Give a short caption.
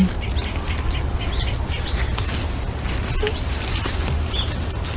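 Small birds chirping on and off in the background, over the faint scratch and rustle of gloved hands digging in soil and dry grass.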